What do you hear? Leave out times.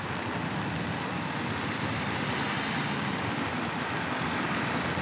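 Steady rushing engine noise of passing motor vehicles.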